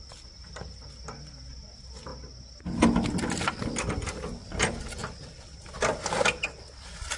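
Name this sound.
rocks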